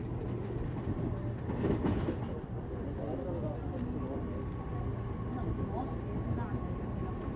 Av. Auro Soares de Moura Andrade - Barra Funda, São Paulo - SP, 01156-001, Brasil - interior do vagão de trêm
captação estéreo com microfones internos
São Paulo - SP, Brazil